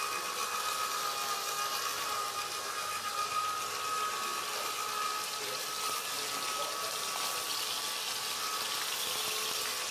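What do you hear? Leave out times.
Meat searing in a hot pan, its rendered fat sizzling steadily.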